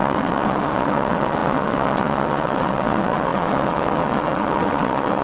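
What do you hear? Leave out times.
Gehl 115MX grinder mixer running.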